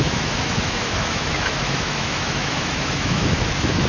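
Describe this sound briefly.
Steady rain falling on a forest, with low rumbles coming and going underneath.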